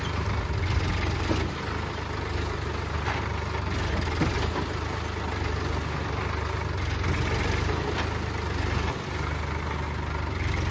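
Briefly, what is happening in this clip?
Sonalika DI-60 tractor's diesel engine running steadily as the tractor wades through deep water, its rear tyres churning and splashing the water.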